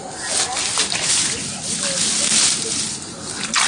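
Grass and dry stalks rustling and brushing as someone pushes through streamside vegetation on foot, in scattered soft swishes, with a louder rustle near the end.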